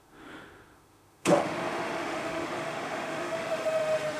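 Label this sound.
milling machine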